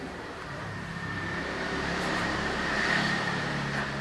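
A motor vehicle passing by, its engine growing louder to a peak about three seconds in and then fading.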